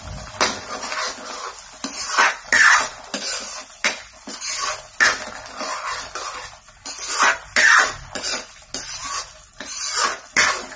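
A steel ladle stirring paneer cubes through gravy in a metal kadhai, clinking and scraping against the pan in irregular strokes that die away near the end.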